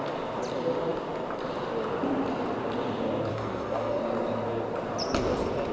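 Table tennis ball knocking off bats and table during a serve and rally, a few sharp clicks with a cluster about four and a half seconds in, over the steady background noise of a large sports hall.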